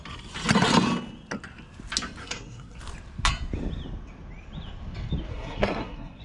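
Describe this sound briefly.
Steel bed-frame rails and other scrap metal clanking and banging as they are picked up from a curbside pile and thrown into a loaded pickup bed, with a string of separate loud impacts.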